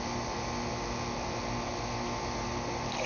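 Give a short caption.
Pool water splashing and sloshing in a few irregular bursts as a man pushes himself up out of a swimming pool, over a steady mechanical hum.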